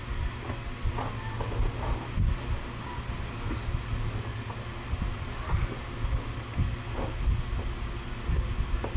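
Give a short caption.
Metal scissor tips poking and scraping at packing tape on a cardboard box.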